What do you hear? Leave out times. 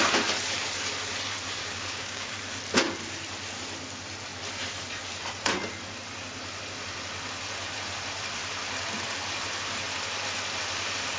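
Beef and onion in sauce sizzling in a frying pan, a steady hiss.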